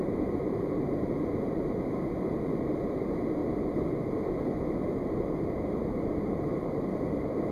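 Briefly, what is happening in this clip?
Steady low rush of mountain-stream water cascading down a narrow rock canyon.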